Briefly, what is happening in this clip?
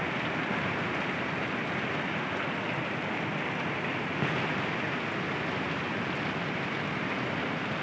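Hail mixed with heavy rain pelting the ground: a dense, steady hiss of falling ice pellets and raindrops.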